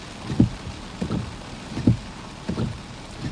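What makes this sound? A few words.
windshield wiper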